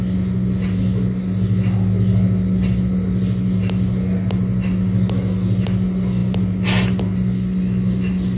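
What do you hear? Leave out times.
A steady low hum runs throughout, with a few light clicks of a metal spoon against a glass dish as the mousse is scooped out and tasted.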